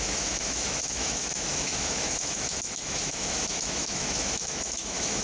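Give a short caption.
Rain falling steadily on leaves, many separate drops tapping and crackling over a constant hiss.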